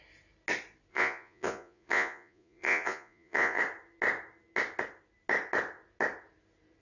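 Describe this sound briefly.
A series of about a dozen sharp snaps or clicks in an uneven rhythm, each ringing briefly.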